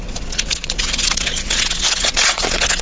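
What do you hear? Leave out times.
Foil wrapper of a Magic: The Gathering booster pack being torn open and crinkled by hand.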